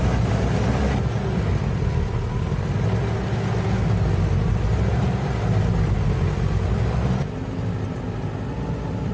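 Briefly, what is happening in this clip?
Tractor engine running steadily as it drives a locally built, tractor-mounted snow blower, with the steady rush of the blower throwing snow.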